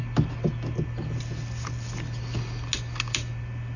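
Two sharp clicks about half a second apart, from a long-reach utility lighter being triggered to singe the freshly cut end of a bungee cord so it won't unravel. Light rustling and small ticks of the cord being handled run over a steady low hum.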